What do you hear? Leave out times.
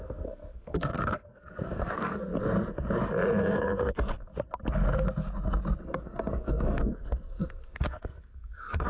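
Sloshing, gurgling water heard through a camera held underwater in a shallow stream, with frequent knocks and clicks as a spear and hands move against rocks.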